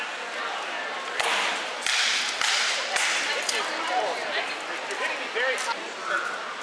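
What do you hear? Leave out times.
Armoured combat with rattan swords.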